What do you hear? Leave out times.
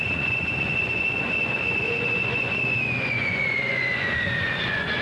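EA-3B Skywarrior's twin turbojets whining over a rumble.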